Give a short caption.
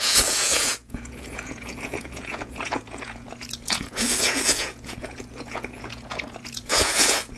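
Close-miked eating of creamy carbonara fire noodles: a few loud slurps.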